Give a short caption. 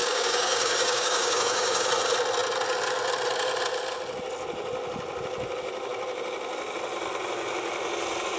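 Inland DB-100 diamond band saw running steadily while its blade cuts through a dead Acropora coral branch.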